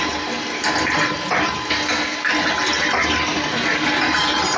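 Water churning and splashing inside a stainless steel brew kettle as its motorised agitator stirs it, with a thin stream of water pouring in. A few sharper splashes stand out now and then over the steady swirl, with a faint steady hum underneath.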